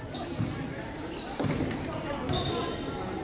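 A basketball bouncing on a hardwood gym floor, a few separate bounces, with short high squeaks of sneakers on the floor in a large echoing gym.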